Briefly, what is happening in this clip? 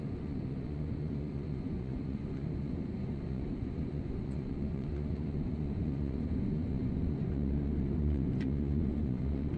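Airliner cabin noise: a steady, loud rumble of engines and airflow.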